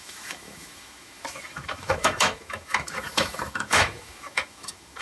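Plastic housing of a Victor Clavia boombox being handled and pressed together during reassembly: scattered clicks and knocks, with one sharp, loud click about four seconds in.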